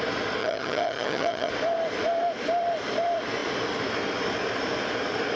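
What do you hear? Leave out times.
Hand-held gas torch burning steadily with a loud hiss as it heats a copper boiler for silver soldering.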